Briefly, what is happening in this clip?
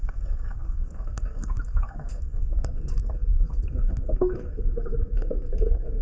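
Underwater sound picked up by the camera: muffled water noise with many small crackling clicks.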